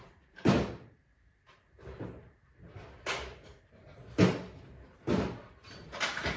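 Cupboard doors and drawers being opened and shut and tools rummaged through: a string of about six knocks and clatters, the loudest about four and a half seconds in.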